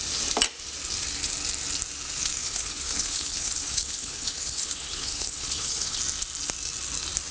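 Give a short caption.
Butter sizzling and frying on a hot griddle.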